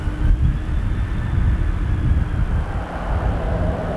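Airbus A330-343 airliner rolling out on the runway just after touchdown: a steady low rumble with a faint high engine whine that drifts slowly in pitch, from its Rolls-Royce Trent 700 engines.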